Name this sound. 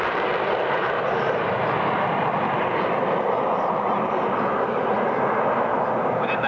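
jet aircraft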